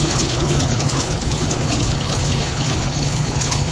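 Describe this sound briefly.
Aristo-Craft G-scale 0-4-0T model steam locomotive and passenger cars running on brass track.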